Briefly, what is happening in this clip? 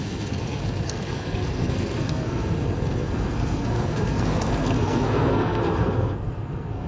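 Automatic car wash heard from inside the car.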